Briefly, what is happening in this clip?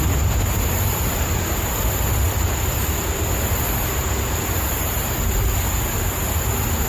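Wind rumbling on the microphone over a steady, high-pitched insect drone, with no distinct events.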